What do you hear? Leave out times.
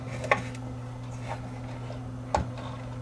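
Irregular small metallic clicks and taps of hand tools working on a stereo receiver's circuit board as old resistors are desoldered and pulled out, over a steady low electrical hum.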